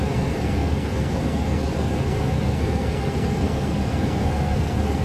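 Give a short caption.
Cabin sound of a 2012 Gillig Advantage Low Floor 30-foot transit bus under way: engine running steadily with road noise.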